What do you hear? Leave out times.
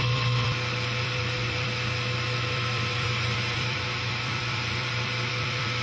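Stationary woodworking machine and its dust collector running steadily, a constant hum with a steady whine above it, as a cedar humidor box is worked along the fence.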